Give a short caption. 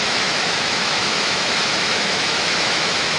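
Steady, loud rush of whitewater churning and falling between rocks, an even, unbroken noise with no let-up.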